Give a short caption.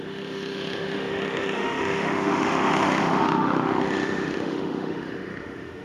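An engine passing by.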